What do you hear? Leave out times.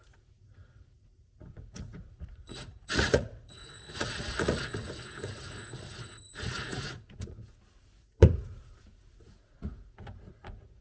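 Hand-tool and handling noises as a hose clamp is loosened and a plastic dishwasher drain hose is worked off its connector under a sink.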